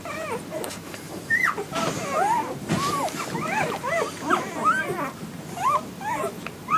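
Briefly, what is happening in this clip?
Newborn Rhodesian ridgeback puppies squeaking and whimpering.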